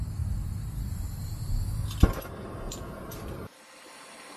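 A low rumble, then a handheld propane torch lit with a sharp click about halfway through, followed by the hiss of its flame, which goes on fainter after a cut near the end.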